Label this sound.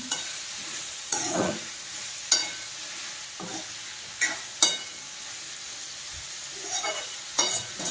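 stirring pan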